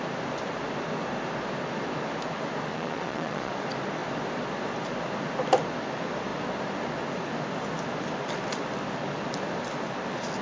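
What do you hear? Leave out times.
Hands pulling apart a tape-wrapped, scroll-sawn pine blank, freeing the compound-cut figure from its waste pieces.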